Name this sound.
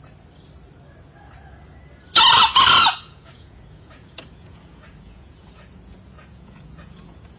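junglefowl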